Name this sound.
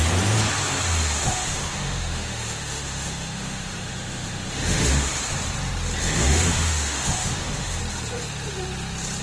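car engine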